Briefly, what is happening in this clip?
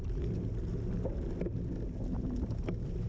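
Wind buffeting the microphone over the steady rumble of a cyclocross bike riding over rough off-road ground. A few sharp knocks and rattles from the bike come through over the rumble.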